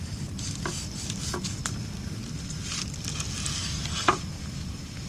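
A cleaver chopping through a roasted corn cob on a wooden board: a few sharp knocks, the loudest about four seconds in, over steady low background noise.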